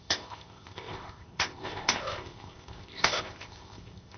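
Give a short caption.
Metal spoon stirring a thick stew in a large metal pan.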